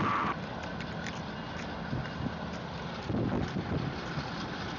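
BNSF diesel locomotive's engine running loud under load, cut off abruptly about half a second in. Then a quieter steady rumble, with scattered sharp clicks and a cluster of low thumps about three seconds in.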